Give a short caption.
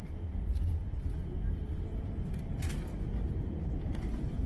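Cabin sound of an Airbus A320-214 with CFM56 engines landing: a steady rumble of engines and airflow.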